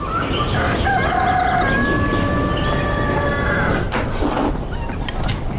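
A rooster crowing once: a long, drawn-out call that starts after a moment of silence. A short clatter follows near the end.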